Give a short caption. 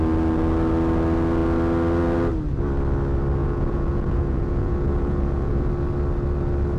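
Yamaha Scorpio's single-cylinder four-stroke engine pulling under way, its pitch rising slowly as the bike accelerates.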